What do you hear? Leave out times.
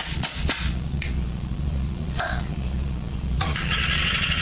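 A glass jar of pasta sauce being opened and handled, with sharp clicks and knocks.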